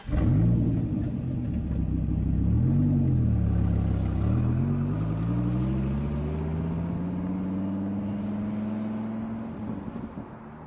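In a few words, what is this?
car engine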